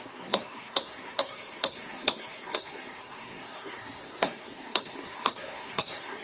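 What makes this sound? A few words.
tool strike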